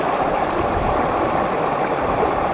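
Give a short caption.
Shallow stream running over stones and pebbles: a steady rushing, babbling water sound.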